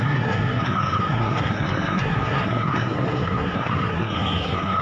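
Dense motorcycle and scooter traffic at close range: engines idling and running in a jam, with a steady high-pitched whine.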